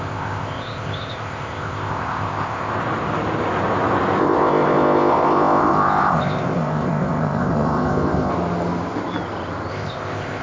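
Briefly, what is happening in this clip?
A motor vehicle passing.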